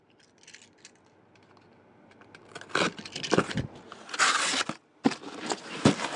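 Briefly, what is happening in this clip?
A sealed cardboard case of trading-card boxes being handled and turned: cardboard scraping and rubbing, crackles of packing tape, and scattered knocks.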